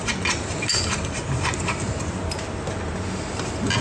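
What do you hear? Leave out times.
Hand tools working the small screws out of a 3D printer's aluminium heat bed.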